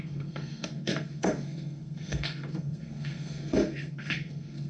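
Scattered small sharp clicks and taps of a screwdriver and screw at a washing machine door hinge as the door is rehung and its first hinge screw is put in, over a faint low steady hum.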